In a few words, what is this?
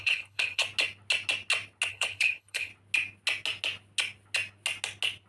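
lorikeet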